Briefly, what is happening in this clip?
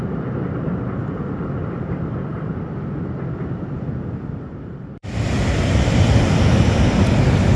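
Chicago 'L' rapid-transit train running on the steel elevated structure, a steady rumble of wheels on track.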